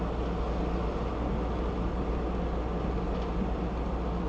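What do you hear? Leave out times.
Steady road and engine rumble inside a car cruising at about 30 mph.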